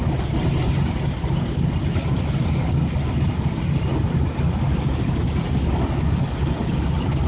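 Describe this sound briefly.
Steady low drone of heavy diesel engines running, as from fire apparatus at a working fire.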